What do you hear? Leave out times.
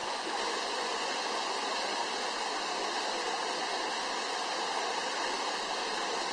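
Waterfall: a narrow cascade of water spilling down a rock cliff onto boulders, heard as a steady, even rush with no low rumble.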